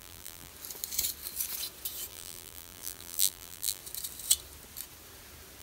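Rusty folding knife's blade being worked on its pivot and folded shut: a run of faint metal scrapes and clicks, the sharpest near three and four seconds in.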